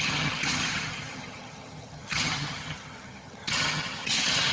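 Small consumer fireworks launching shots one after another: about six sharp reports at uneven intervals, each followed by a short fading hiss as the red comet star climbs.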